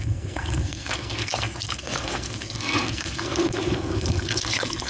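Bare hands scooping wet, waterlogged mud out of a water-filled hole: irregular wet squelches, drips and small splashes. One sharper click stands out about three and a half seconds in.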